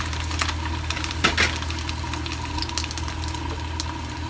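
Frozen dried fish (daing na galunggong) sizzling and crackling in hot oil in a frying pan, with one louder pop about one and a half seconds in. A steady low hum runs underneath.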